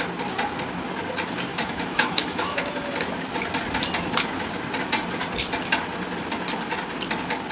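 Eating sounds: chewing of fried fritters and fingers picking food off a plate, heard as a run of irregular small clicks and crunches.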